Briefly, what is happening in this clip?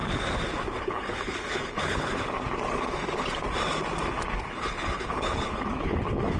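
Electric unicycle ridden off-road.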